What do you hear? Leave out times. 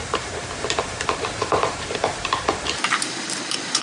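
Hand screwdriver driving a screw into a white flat-pack furniture panel: a run of small, irregular clicks and ticks as the screwdriver turns and the screw bites.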